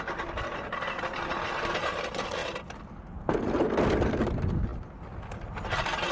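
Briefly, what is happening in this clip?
A steel floor jack and a plastic creeper being moved about on gravel: gravel crunching with metallic clinks and rattles, in three noisy stretches with quieter gaps between.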